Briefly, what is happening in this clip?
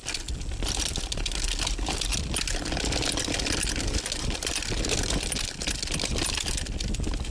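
Mountain bike riding fast down a dirt forest trail: tyres rumbling over the ground, and the chain and frame rattling and clattering over bumps, with wind buffeting the microphone.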